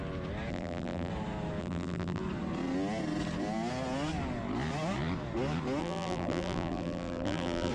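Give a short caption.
Dirt bike engine revving up and down repeatedly as it is ridden hard, the pitch rising and falling with each burst of throttle and gear change.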